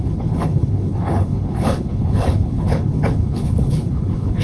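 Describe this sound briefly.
Graphite pencil scratching on paper in short, irregular strokes as a sketch outline is gone over and darkened.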